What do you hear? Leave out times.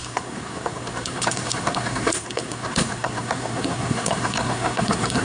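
Precision screwdriver working tiny screws out of a camera's image-sensor board on its lens assembly: faint, irregular light clicks and ticks of metal bit and small plastic-and-metal parts.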